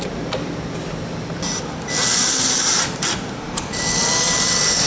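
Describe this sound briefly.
Cordless drill/driver running in two bursts to drive the taillight's mounting fasteners.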